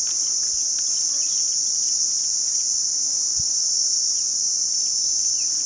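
Insects shrilling in a steady, high-pitched, unbroken chorus in dry African bush.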